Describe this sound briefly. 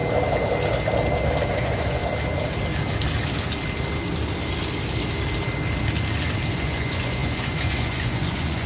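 Water spraying steadily from a garden hose nozzle onto a plant and wall, a continuous splashing hiss.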